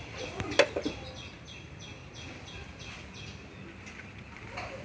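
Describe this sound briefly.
Glass bowl and aluminium pot knocking and clinking against a tray and tabletop as soup is dished up.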